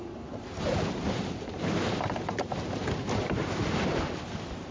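Hands rummaging under a pickup's dashboard among aftermarket alarm wiring and fuses: rustling with several small, sharp plastic clicks, in three short spells.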